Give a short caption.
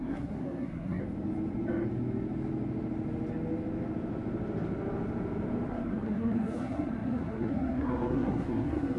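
Running sound of a JR 205 series 0 EMU heard from inside motor car MoHa 204-395. The train is accelerating: the DC traction motor and gear whine rise steadily in pitch and grow louder.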